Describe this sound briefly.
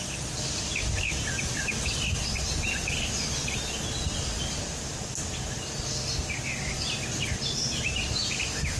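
Small wild songbirds chirping and twittering throughout in a leafy woodland edge, with a few brief low thumps.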